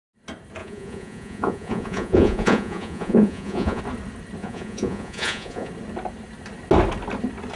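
A string of irregular knocks and bumps with faint rustling, as of people moving about and handling things. The loudest is a sharp bang about six and a half seconds in.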